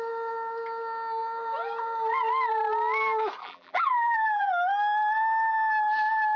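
A man howls a steady, held note and a miniature schnauzer joins in with a wavering howl. After a short break about three and a half seconds in, the dog alone holds a long, higher-pitched howl that dips once and then steadies.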